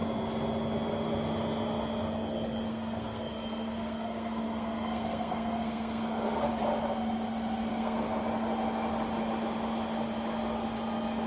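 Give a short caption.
Kawasaki C151 MRT train running between stations, heard from inside the car: a steady hum under wheel-on-rail rumble.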